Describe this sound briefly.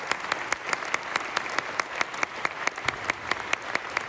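Audience applauding steadily.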